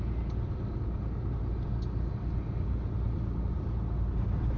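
Heavy truck's engine and road noise heard inside the cab while cruising on the highway, a steady low rumble.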